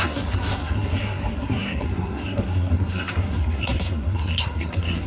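Close-miked eating: noodles slurped and chewed with small wet mouth clicks, and a metal fork clinking against a steel plate, over a steady low hum.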